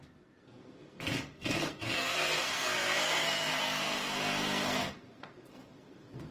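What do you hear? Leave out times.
DeWalt 20V cordless circular saw cutting OSB in two short bursts.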